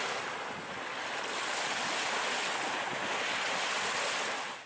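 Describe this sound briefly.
Small waves breaking and washing up on a sandy lake beach.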